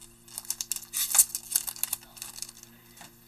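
Shiny plastic wrapper of a Select football card pack crinkling and tearing as it is pulled open, in a few quick bursts about one and a half seconds in, then a single light click near the end.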